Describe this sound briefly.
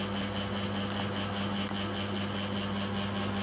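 Niga FC05-60 mini ceiling fan running with a steady electric-motor hum.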